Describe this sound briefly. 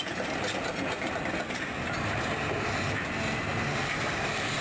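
Caterpillar 320D2 hydraulic excavator working: its diesel engine runs continuously under load as the boom, arm and bucket move.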